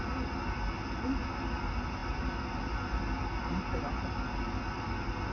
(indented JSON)
{
  "title": "Rhinstraße, Berlin, Germany - Hissing pipes amongst trees, normal & contact mic mix",
  "date": "2020-12-18 15:30:00",
  "description": "Groups of large green heating pipes snake around this area, overhead, at path level and emerging or disappearing underground. An intriguing network. Sometimes they hiss very smoothly. This was a smaller silver pipe recorded normal and with a contact mic simultaneously.",
  "latitude": "52.52",
  "longitude": "13.52",
  "altitude": "51",
  "timezone": "Europe/Berlin"
}